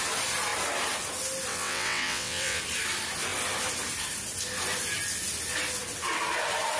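Water jet from a plastic hose spray gun hissing and splashing against a motorcycle, growing louder about two-thirds of the way in.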